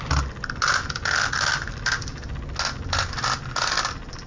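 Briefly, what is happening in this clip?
GAN Megaminx being turned fast by hand in a speedsolve.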